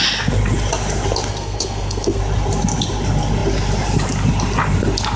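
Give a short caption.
Shiba Inu eating dog food from a food bowl: irregular crunches and clicks of chewing and of the muzzle knocking in the bowl.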